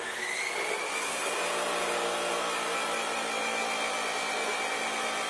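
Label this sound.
chop saw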